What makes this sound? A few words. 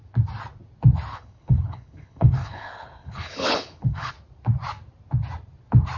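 finger painting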